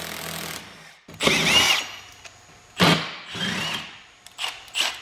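Cordless power tool run in several short trigger bursts, its motor whirring up and down, driving the centre bolt of a small puller on a water pump's pulley hub.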